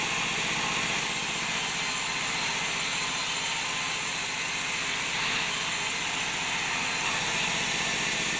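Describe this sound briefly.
Belt-driven bandsaw running steadily while its blade rips teak offcuts lengthwise into boards.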